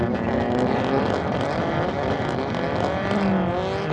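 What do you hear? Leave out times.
Lifted Mazda Miata's four-cylinder engine running hard in a dirt-track race.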